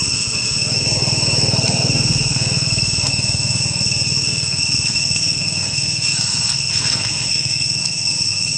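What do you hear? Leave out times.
Steady, high-pitched insect drone, a chorus of several unbroken tones with no break.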